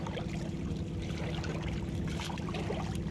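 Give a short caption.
Small fish trapped in a fine-mesh net pocket, flapping and splashing in shallow muddy water: a scatter of short wet flicks and splashes. Under them a steady low engine hum.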